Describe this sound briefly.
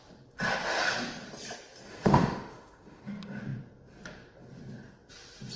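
Irregular bursts of scraping and rustling as a sticky-backed panel is pried and peeled off a wall by hand.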